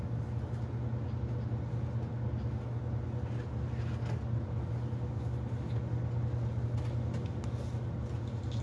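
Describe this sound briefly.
FlixBus coach engine idling, heard from inside the cabin as a steady low hum.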